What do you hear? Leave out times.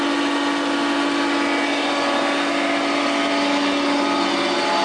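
KOFAMA Koronowo DSPA-32 three-sided planer-thicknesser running steadily: a constant hum at one pitch with a fainter whine over it.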